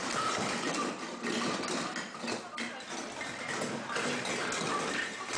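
A pile of Christmas baubles rattling and clinking against one another and against the cardboard box as a child moves among them: a dense, continuous clatter made of many small clicks.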